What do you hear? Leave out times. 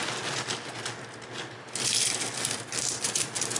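Dry white sage leaves and stems crackling and rustling as they are broken by hand and packed into a perforated stainless-steel still basket, with a few sharp snaps of stems.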